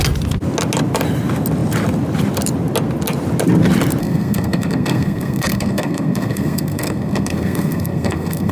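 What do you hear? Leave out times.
Ratchet wrench clicking and steel clinking as the small flange bolts on a Land Rover Series 2A front hub are loosened and turned out. The clicks come in irregular bunches.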